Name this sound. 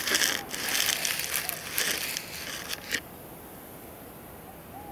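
rustling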